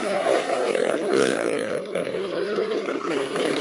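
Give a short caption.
Several enduro dirt-bike engines revving unevenly under load, their pitch wavering up and down continually.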